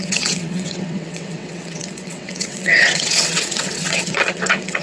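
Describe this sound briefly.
Plastic packaging crinkling and light clicks of a small plastic device and tray being handled while unboxing, over a steady low hum.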